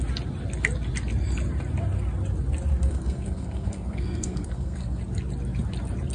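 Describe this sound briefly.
A cat eating shredded chicken off a plate: scattered small wet clicks and smacks of chewing throughout, over a low steady rumble.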